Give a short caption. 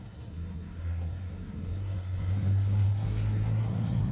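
Motor vehicle engine going by close at hand.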